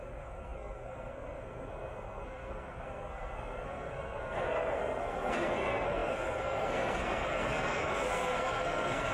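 WMATA 7000-series Metro train approaching through the tunnel and pulling into an underground station. Its rumble grows louder about halfway through, then holds steady as the train comes alongside the platform.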